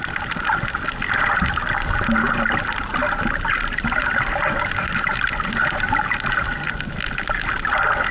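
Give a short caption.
Underwater sound: a steady muffled hum with many small clicks and ticks throughout, and a few low thuds.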